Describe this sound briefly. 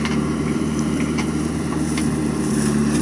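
JCB 3DX backhoe loader's diesel engine running steadily under load while it digs soil and swings the bucket to load a lorry, with a few short sharp knocks scattered through.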